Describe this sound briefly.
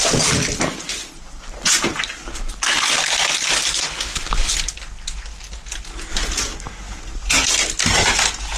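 Footsteps crunching over rubble and debris at an uneven pace: a run of irregular crunches and scrapes.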